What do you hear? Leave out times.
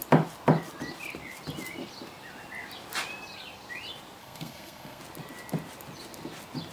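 A damp cloth dabbed again and again onto a painted MDF board on the workbench, making short dull pats.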